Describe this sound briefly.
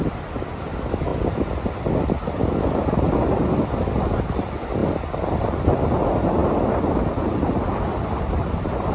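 Wind buffeting the microphone.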